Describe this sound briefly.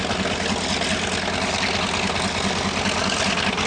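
Grumman TBM-3E Avenger's Wright R-2600 fourteen-cylinder radial engine running on the ground with a fast, steady pulsing beat.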